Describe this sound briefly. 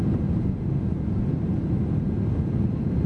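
Cabin noise of a Boeing 767-300 on its takeoff roll and climb-out, heard from a window seat over the wing: a steady, loud roar of the engines at takeoff power.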